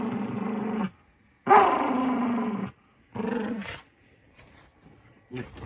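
Small dog growling in three long growls while mauling a stuffed toy bear, the second starting high and falling in pitch. Near the end come rustling and soft knocks as it shakes the toy about.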